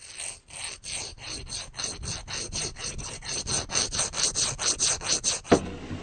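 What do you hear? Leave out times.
Vertical belt sander running while a steel hammer head is pressed against the belt and ground, sparks flying.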